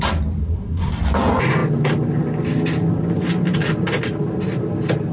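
Scissors cutting through a thick woven tapestry blanket: an uneven series of snips as the blades close on the fabric, over a faint low hum.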